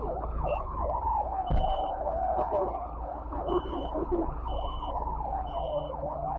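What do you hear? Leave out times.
Emergency-vehicle siren wailing over traffic.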